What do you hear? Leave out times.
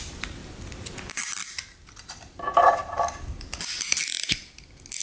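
Nylon zip tie being threaded through a plastic mount and pulled through its ratchet head.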